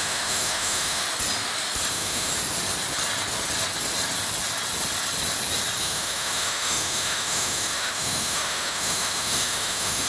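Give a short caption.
Angle grinder deburring drilled square steel tubing: the spinning disc grinds against the steel with a harsh, steady hiss.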